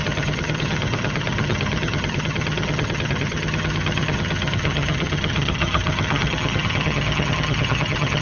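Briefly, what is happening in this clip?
Homemade 4x4 tractor's engine running steadily with a fast, even firing rhythm as the tractor creeps over gravel, driven through a chain drive that replaced its slipping belts.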